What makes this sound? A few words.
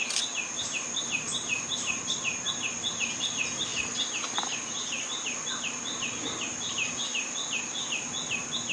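insect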